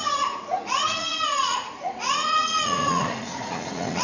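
A baby crying hard, about three long wails in a row, each rising and then falling.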